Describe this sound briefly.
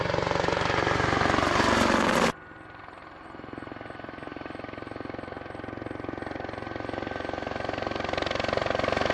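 AH-64D Apache Longbow attack helicopter in flight, its rotor blades beating rapidly over the whine of its twin turboshaft engines. The sound swells as it approaches and fades as it passes, with the pitch dropping on one pass, and it jumps abruptly between passes several times.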